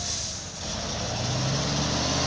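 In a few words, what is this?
truck engine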